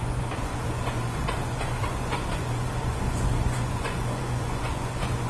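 A series of light ticks over a steady low hum.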